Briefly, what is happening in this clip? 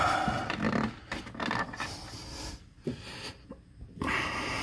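A man breathing hard with effort while pulling on a TV hung on a full-motion wall mount, with rustling and a few knocks from handling. The breathing comes in two long stretches.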